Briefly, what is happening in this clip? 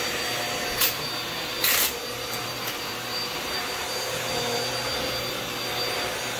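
Bissell bagless upright vacuum cleaner running steadily with a high motor whine as it is pushed over a shag rug and hard floor, picking up glitter and debris.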